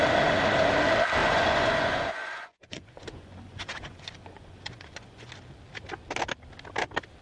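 Milling machine spindle and end mill cutting a slot in a round metal workpiece: a loud, steady machining whine with several held pitches. About two and a half seconds in it cuts off abruptly, and a much quieter stretch of scattered sharp clicks and ticks follows.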